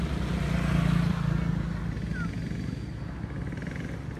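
A motor vehicle's engine running steadily with a low hum, loudest about a second in and then easing off a little.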